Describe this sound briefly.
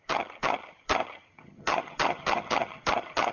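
Handgun fired in a rapid string of about ten shots.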